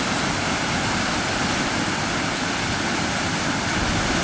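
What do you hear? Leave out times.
Ocean surf breaking with wind buffeting the microphone, a loud, even rush with gusty low rumble.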